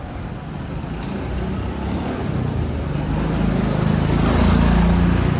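A motor vehicle passing close by on the street, its engine and road noise growing louder to a peak about five seconds in, then starting to fade.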